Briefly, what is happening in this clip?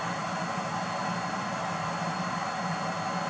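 A household vacuum cleaner's motor running steadily at full suction through its hose, a loud even rush of air with a thin high whine.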